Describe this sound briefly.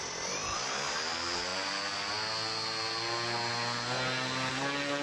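Turnigy CA 120-70 brushless outrunner motor spinning a 30x10 Xoar wooden propeller at about half throttle.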